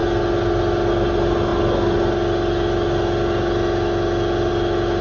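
Steady mechanical hum with a few held tones over a low rumble, unchanging throughout.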